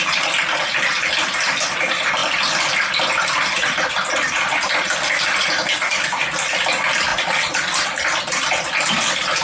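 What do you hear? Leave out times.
A thin stream from a bath tap running into a partly filled bathtub: a steady splashing hiss.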